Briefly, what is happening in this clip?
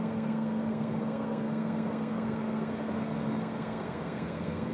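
Cummins QSK23 inline-six diesel engine of a Hitachi EX1200 excavator running steadily at constant speed with a steady hum, during a running test after a radiator replacement.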